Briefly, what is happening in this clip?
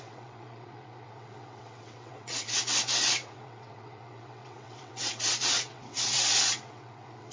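Aerosol can of texturizing dry shampoo sprayed in short pulses.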